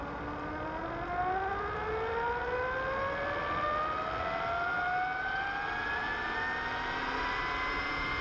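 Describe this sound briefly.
Whine of the 2013 Brammo Empulse R's electric drive motor on the move.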